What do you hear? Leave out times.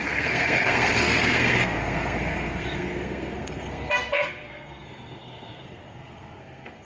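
A motor vehicle passes close by on the road.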